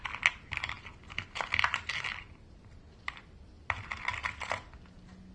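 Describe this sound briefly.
Small rotary-tool accessories (sanding bands and drums on mandrels) clicking and rattling against the compartments of a clear plastic storage box as they are picked up and handled, in several short bursts with brief pauses between.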